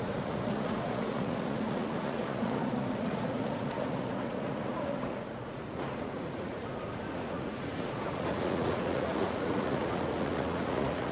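Boat engines running over the rush of water and wind on the microphone. About halfway through, the sound changes to the louder rush of a large motor yacht running at speed, its engines under the noise of its spray and wake.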